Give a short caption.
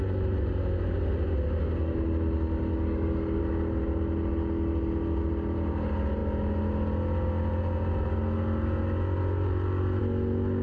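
Race car engine running hard at racing speed, loud and unbroken, its pitch falling and climbing again several times over a heavy steady low rumble.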